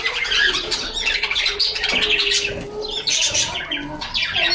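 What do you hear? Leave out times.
Canaries chirping and singing over one another in a dense, continuous chorus of short high calls and trills.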